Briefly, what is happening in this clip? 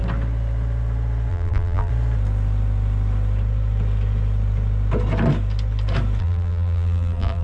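Hitachi EX75UR excavator's diesel engine running steadily as the bucket digs into soil and tree roots.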